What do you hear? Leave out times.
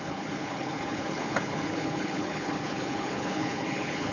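Airliner cabin noise during descent: the steady drone of the jet engines and rushing air with a constant hum. A few light clicks sound through it.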